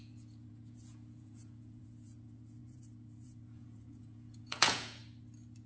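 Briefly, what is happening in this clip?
Small soldering accessories (a flux brush, tweezers and a metal spudger) being handled.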